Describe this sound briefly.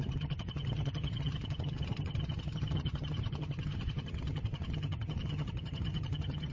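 A boat engine running steadily, with a fast, even knocking beat and a steady high whine over it.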